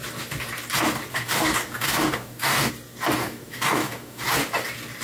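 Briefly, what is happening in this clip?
Kitchen knife dicing cabbage on a cutting board.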